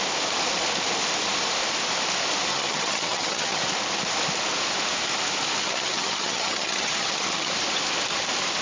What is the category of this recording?
Soundscapes > Nature